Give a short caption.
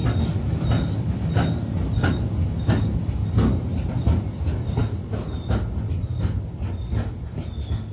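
Freight train of covered hopper wagons rolling past close by: a steady low rumble with a rapid run of sharp wheel clacks over the rail joints.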